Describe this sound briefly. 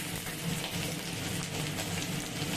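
Cubed potatoes frying in hot oil in a metal kadai.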